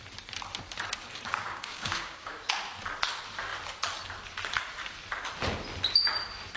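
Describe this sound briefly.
Table tennis ball clicking off the bats and bouncing on the table in quick, irregular rallies, with a few short high squeaks from shoes on the hall floor.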